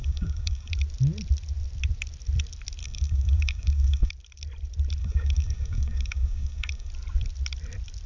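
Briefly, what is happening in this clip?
Underwater noise heard through a moving camera: a low, uneven rumble of water moving around it, with scattered sharp clicks.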